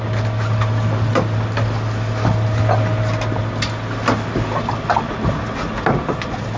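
Fishing reels being wound in, with scattered clicks and knocks over a steady low hum.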